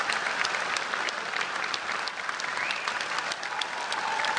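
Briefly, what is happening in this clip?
Large theatre audience applauding, a dense, steady mass of clapping.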